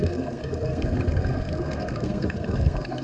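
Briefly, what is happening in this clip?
Underwater sound of scuba divers' exhaled bubbles from their regulators gurgling and rushing past the camera.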